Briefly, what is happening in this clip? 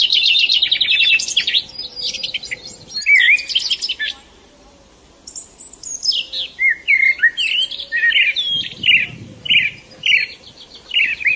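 Small birds chirping and twittering in bursts of quick, repeated notes, with short pauses between the bursts.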